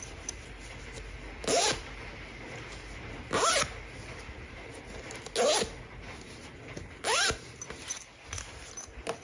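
A zipper on a black cloth tote bag pulled in four short strokes, about two seconds apart, each a quick rising zip.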